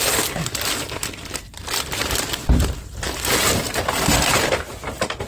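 Brown paper grocery bag rustling and crinkling as it is handled and unpacked, with two soft knocks about two and a half and four seconds in.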